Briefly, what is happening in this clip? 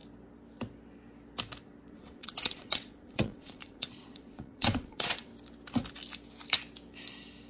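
Irregular clicks, taps and crinkles of a plastic Mini Brands surprise capsule and its wrapping being worked open by hand.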